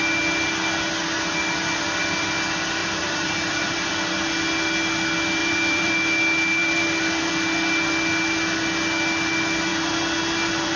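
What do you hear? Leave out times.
C.R. Onsrud 122C16C CNC router running.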